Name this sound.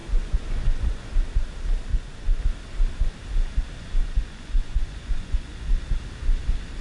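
microphone noise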